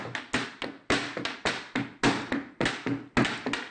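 A toddler beating a drum with sticks in a steady beat: a loud stroke about every half second, with lighter taps between, each stroke ringing briefly.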